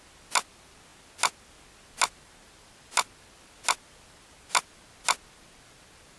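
Eight sharp single clicks of a computer mouse button, a little under a second apart.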